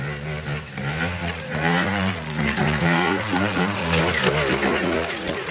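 Trials motorcycle engine revving hard in quick rising and falling bursts as the rider works the throttle up a steep rocky climb. It grows louder about one and a half seconds in as the bike comes close.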